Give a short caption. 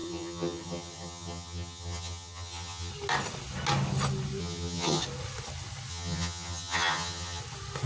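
Kaswa dough balls deep-frying in hot oil in an aluminium pot, a steady sizzle.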